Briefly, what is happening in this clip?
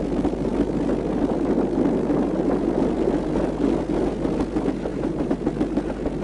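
Diesel locomotive engine running steadily with a heavy rumble over a constant low hum.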